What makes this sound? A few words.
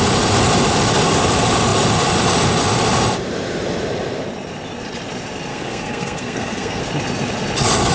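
balloon burner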